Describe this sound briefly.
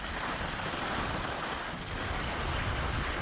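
Steady rushing of wind over the microphone and skis sliding on snow during a downhill run, surging and easing a little.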